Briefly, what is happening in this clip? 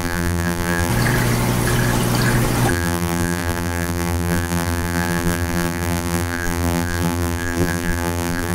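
Reef aquarium's water circulation: steady trickling and dripping over a constant low equipment hum.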